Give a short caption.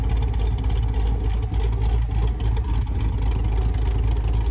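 Chevrolet Corvette ZR1's supercharged V8 running while the car is driven, heard as a steady engine drone from inside the cabin.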